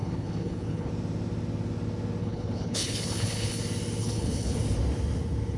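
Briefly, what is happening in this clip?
Seibu 2000 series electric train running, heard loud from inside the car directly above its HB-2000 underfloor unit: a steady mechanical running hum with several low tones.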